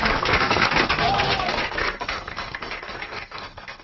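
Audience clapping and cheering, with one short cheer about a second in. The applause fades out over the last two seconds.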